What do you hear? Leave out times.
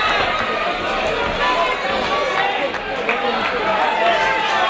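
Crowd of boxing spectators shouting and calling out to the fighters, many voices overlapping at a steady level.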